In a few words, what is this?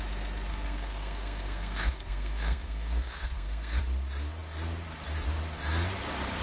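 engine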